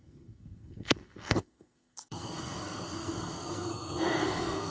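Two soft clicks, then a faint steady hiss from a frying pan of oil heating on a gas stove.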